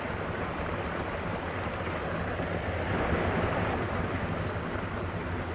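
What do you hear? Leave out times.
Small stream cascading over a rock step into a pool.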